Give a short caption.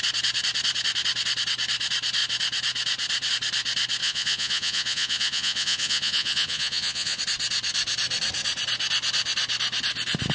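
Stuart 10V model vertical steam engine running fast and steady on compressed air, its exhaust giving a rapid, even stream of chuffs. It is running really good.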